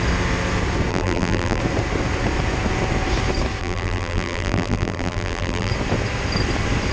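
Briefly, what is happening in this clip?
Race car engine running hard under load, heard from inside the stripped cockpit along with rumble and wind noise.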